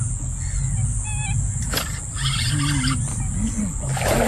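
Outdoor evening ambience: a steady high-pitched insect drone under a faint low hum, with a short wavy bird chirp about a second in. Louder noise builds near the end.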